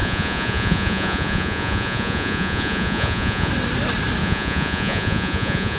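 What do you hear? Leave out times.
A steady low rumbling noise with a faint high tone held above it, and muffled, indistinct voices underneath.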